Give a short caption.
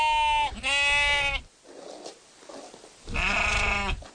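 Sheep bleating.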